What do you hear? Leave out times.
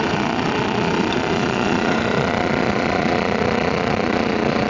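Small marine steam engine of a model steam launch running steadily, with steam from its gas-fired vertical boiler.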